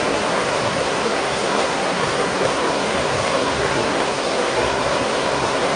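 Steady, even rushing noise of the outdoors, with no distinct events or pitch in it.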